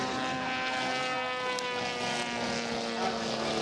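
A model aircraft engine running steadily, its pitch sinking slowly. A single sharp click is heard a little before the middle.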